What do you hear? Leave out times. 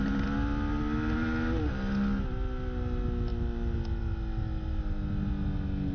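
Motorcycle engine under way, heard from the bike itself.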